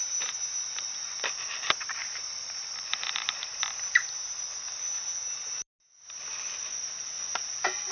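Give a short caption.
Crickets chirring in a steady high-pitched drone.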